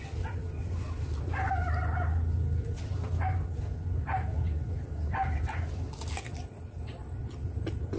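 A dog barking in the background: one drawn-out bark about one and a half seconds in, then three short barks roughly a second apart, over a steady low rumble. A sharp click comes near the end.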